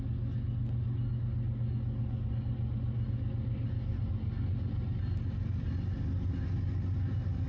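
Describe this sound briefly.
Union Pacific diesel freight locomotives approaching, their engines giving a steady low rumble that grows louder.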